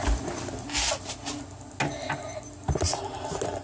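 Handling sounds: a soft rustle about a second in, then a few light clicks and knocks as a small plastic Littlest Pet Shop figure is handled and set back down on a wooden table.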